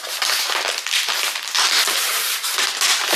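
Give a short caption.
Corrugated cardboard shipping tube being handled and rubbed by hand.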